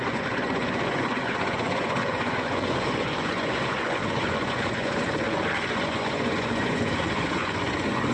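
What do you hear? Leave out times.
Mil Mi-17 helicopter's rotor and twin turboshaft engines as it approaches and sets down. A dense, steady rotor and turbine noise with a thin high whine, growing a little louder as it comes close.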